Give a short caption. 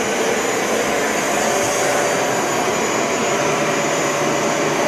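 Bissell ProHeat 2X Revolution Pet Pro upright carpet cleaner running steadily while cleaning carpet: an even suction-motor rush with a faint steady whine on top.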